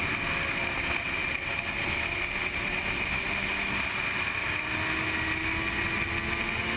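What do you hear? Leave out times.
Sport motorcycle engine at speed, its pitch rising under acceleration and dropping at each shift or roll-off, again and again, under heavy wind rush on a helmet-mounted camera.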